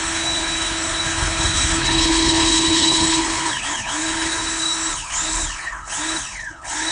Sound effects > Other mechanisms, engines, machines
Máy Thỏi Không Khí - Air Blow Machine 2
Air blow machine. Record use iPhone 7 Plus smart phone 2026.01.20 16:35
air, blow, fast, machine